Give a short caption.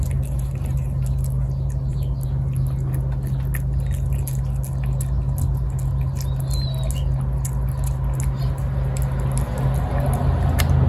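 A cat eating wet food from a plate: a run of small, quick chewing and smacking clicks. A steady low hum sits underneath.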